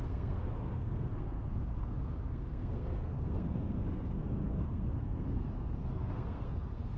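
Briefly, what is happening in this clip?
Car driving slowly on a brick-paved street: steady low tyre and road rumble with wind buffeting the microphone.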